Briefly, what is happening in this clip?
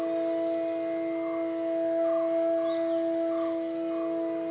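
Bansuri bamboo flutes sustaining one long, steady note in the alap of raag Parmeshwari.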